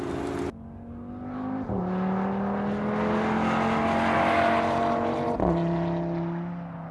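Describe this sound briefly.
Audi TT RS's turbocharged 2.5-litre five-cylinder engine accelerating hard through the gears.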